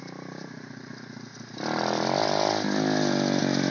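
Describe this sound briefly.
125cc pitbike's single-cylinder engine revving up and easing off over and over as it is ridden on the back wheel.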